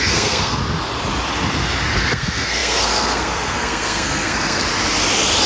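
Road traffic passing, tyre noise swelling and fading several times, with wind rumbling on the microphone.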